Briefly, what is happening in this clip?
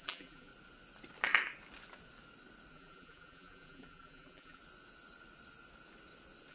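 Crickets chirring steadily at a high pitch, with a fainter, lower insect drone under them. Scattered light clicks and knocks are heard over the top.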